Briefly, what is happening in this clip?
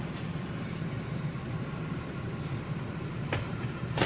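Steady low hum of a parked coach bus's running machinery, heard from inside the cabin.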